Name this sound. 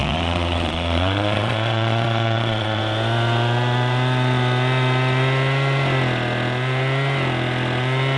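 chainsaw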